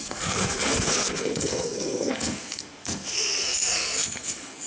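A large paper plan sheet rustling and crinkling as it is handled, with scattered small clicks and taps.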